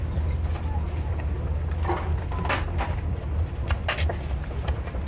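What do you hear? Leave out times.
Scattered brief animal calls and a few short sharp clicks over a steady low rumble.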